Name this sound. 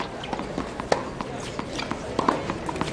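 tennis ball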